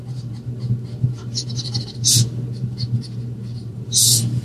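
Alcohol marker tip rubbing over coloring-book paper in short strokes, faint and scratchy, with a couple of louder swishes.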